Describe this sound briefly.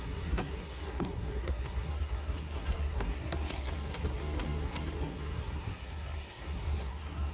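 Honda CR-V's 2.4-litre four-cylinder engine idling, a steady low rumble heard from inside the cabin. A few sharp clicks come from the sun visor and its vanity mirror cover being snapped shut.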